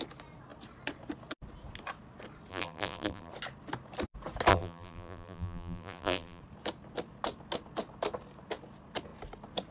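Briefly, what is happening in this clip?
Slime being pressed and squeezed by hand, giving rapid crackling clicks and pops over a low rumble.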